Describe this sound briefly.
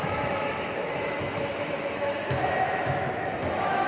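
Basketball being dribbled on a hardwood gym floor, with sneakers squeaking and voices in a large hall.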